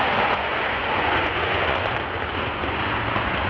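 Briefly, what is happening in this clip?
Lockheed Martin F-35A Lightning II's single Pratt & Whitney F135 turbofan in afterburner on the takeoff roll and climb-out.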